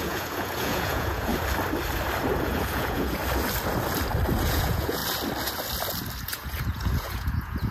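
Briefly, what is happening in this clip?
Wind buffeting the microphone in uneven gusts, over a steady rushing noise.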